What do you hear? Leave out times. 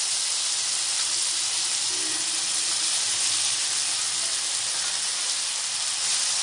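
Onion, tomato and vegetable mixture frying in oil in a non-stick wok, a steady sizzle, as dry vermicelli is added and stirred in with a silicone spatula.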